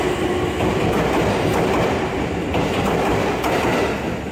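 JR E257 series electric train pulling out past the platform, its wheels clacking over rail joints about once a second, with a steady hum in the first half.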